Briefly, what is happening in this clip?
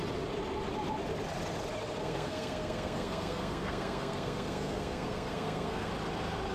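Racing kart engine heard from the driver's seat, running hard at speed, its note slowly rising and falling as the kart brakes and accelerates through corners.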